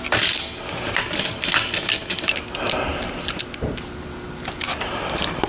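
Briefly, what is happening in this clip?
Scattered light clicks, taps and handling noise of hands and a wrench working the hose fitting at an air compressor's regulator.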